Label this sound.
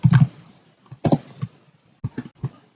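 keyboard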